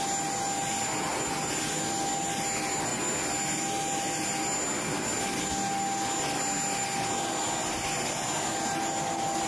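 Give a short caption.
Shark cordless stick vacuum running steadily as its motorised floor head is pushed back and forth over a low-pile rug: an even suction noise with a constant high whine.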